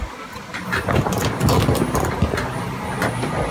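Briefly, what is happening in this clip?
A motor vehicle's engine running steadily in the background, a low rumble.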